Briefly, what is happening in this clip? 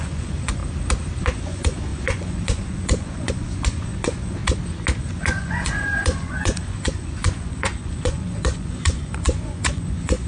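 Stone pestle pounding red chilies and garlic in a stone mortar.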